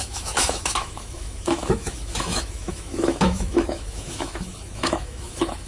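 Close-miked eating sounds: irregular wet mouth smacks and sticky clicks as soft, cream-coated food is bitten and chewed, over a low steady hum.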